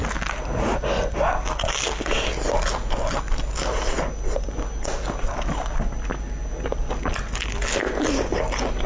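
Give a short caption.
Close-miked biting and chewing of a crumb-coated fried bun, its crisp crust crunching between the teeth.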